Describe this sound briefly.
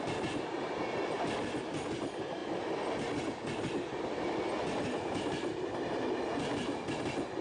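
Passenger coaches behind an EP09 electric locomotive passing close by.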